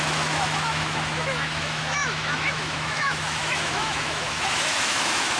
Sandbanks Beach, Dorset - Local lads & screaming Mum
Recorded on a Fostex FR-2LE Field Memory Recorder using a Audio Technica AT815ST and Rycote Softie.
UK, 30 March